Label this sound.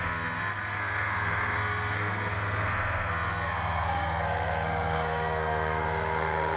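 paramotor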